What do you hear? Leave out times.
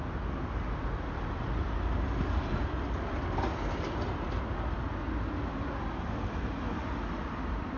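City street ambience: steady road-traffic noise with a low rumble.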